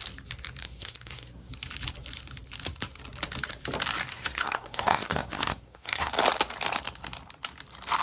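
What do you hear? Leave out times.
Clear plastic sleeve crinkling in irregular quick crackles as hands handle it and slit it open with a folding knife.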